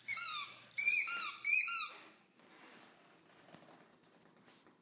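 A dog's oversized squeaky tennis ball squeaking three times in quick succession, each squeak a short note falling in pitch. Only faint shuffling is left after the squeaks.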